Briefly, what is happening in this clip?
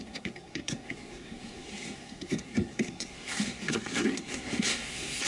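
Handling noise from refitting a car's engine computer under the dashboard.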